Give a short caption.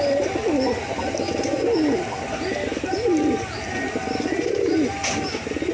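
Domestic pigeons cooing over and over in low, warbling phrases while they feed.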